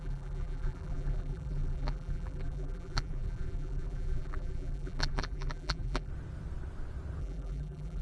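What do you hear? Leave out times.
Steady low rumble of wind and road noise from riding a bicycle.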